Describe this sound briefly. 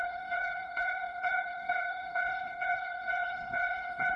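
Japanese level-crossing warning bell ringing in a steady, repeating ding-ding throughout.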